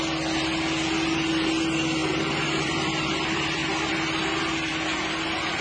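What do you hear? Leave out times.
Machinery running steadily.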